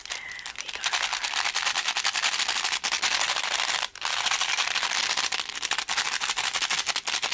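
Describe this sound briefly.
Small candies rattling fast inside a small plastic candy container shaken close to the microphone.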